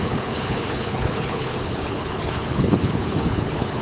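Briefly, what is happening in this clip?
Parked ambulance's engine idling steadily, with wind buffeting the microphone in gusts.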